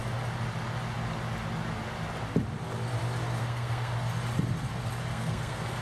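Steady mechanical hum, like a large building's ventilation fans, with a sharp knock about two seconds in and a fainter one about two seconds later.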